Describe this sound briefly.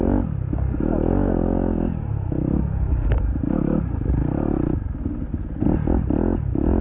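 Enduro dirt bike engine revving up and down over and over as the throttle is worked through the woods, with frequent short knocks and rattles from the bike.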